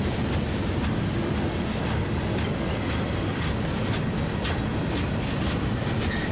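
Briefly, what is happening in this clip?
Freight train cars rolling past: a steady rumble of steel wheels on rail, with many sharp clicks and knocks as the wheels run over the track.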